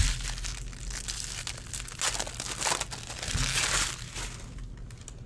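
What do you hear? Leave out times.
Foil baseball card pack wrappers being torn open and crinkled by hand, an irregular run of crackling and tearing, with the cards handled in between.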